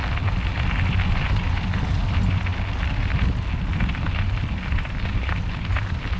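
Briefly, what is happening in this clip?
Wind buffeting the microphone of a moving bicycle rider: a steady low rumble with constant crackle.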